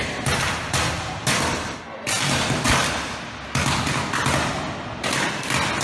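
Short-circuiting overhead power cables on a utility pole, burning and arcing in a rapid, irregular string of loud bangs and crackling bursts, about two a second.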